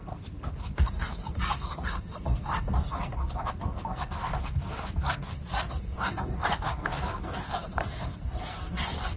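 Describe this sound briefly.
A paintbrush scrubbing thick black acrylic paint across a stretched canvas: a dry, scratchy rubbing in rhythmic strokes.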